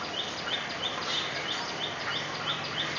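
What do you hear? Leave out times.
Outdoor ambience.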